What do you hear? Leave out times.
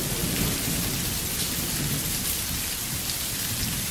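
Steady rain with rolling thunder.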